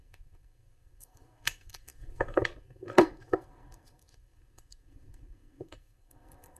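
Metal-on-metal clicks of a pick and tension wrench working a Master Lock Pro Series 6835 padlock. Around the middle comes a cluster of louder metallic clicks and clatter, loudest a single sharp clack, as the opened padlock is handled and set down on the table. Softer handling and picking follow as the next padlock is started.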